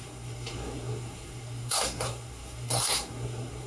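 A few faint snips of scissors cutting through the lace of a lace-front wig, two close together about two seconds in and another about a second later, over a low steady hum.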